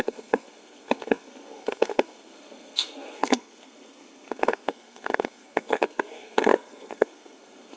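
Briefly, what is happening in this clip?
Irregular sharp clicks and taps of camera-mount handling noise as the wearer moves about.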